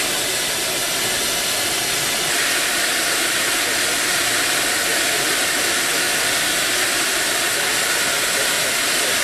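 Steady hiss of steam from the standing steam locomotive GWR Castle Class 4-6-0 no. 7029 Clun Castle, growing louder and brighter about two and a half seconds in.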